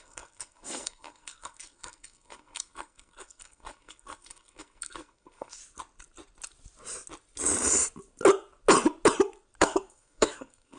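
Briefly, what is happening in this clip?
Close-miked eating of crayfish tails and instant noodles: wet chewing and crunching with many small mouth clicks.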